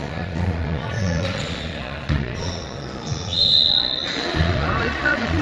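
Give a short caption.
A basketball bouncing on a hardwood gym floor, with voices echoing in the large gym.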